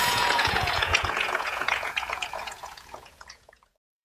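Audience applause, a dense patter of claps that fades away around three seconds in.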